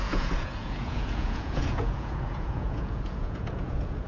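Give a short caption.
Street traffic with cars passing by, each swelling and fading, over a steady low rumble.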